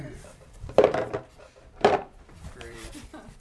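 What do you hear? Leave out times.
Mobile phones being dropped one at a time into a box: a few sharp knocks.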